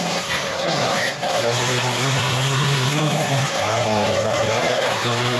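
Echo SRM-225 two-stroke string trimmer running under load, its engine speed shifting up and down with the throttle as the line cuts overgrown grass.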